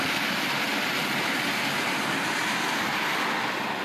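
Plastic kayak hull scraping along a concrete street as it is towed by a rope, a loud steady rushing scrape.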